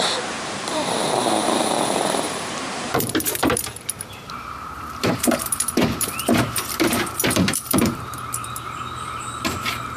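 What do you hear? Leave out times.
A sleeping black pug snoring softly.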